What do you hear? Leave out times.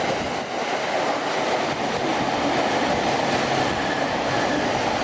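A Tōkaidō Line electric commuter train runs into the platform with a steady rumble of wheels on rail.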